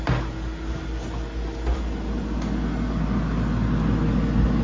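Metal sheet pan being handled: a sharp knock about a quarter second in, then a steady low hum with handling noise slowly building as the tray is carried.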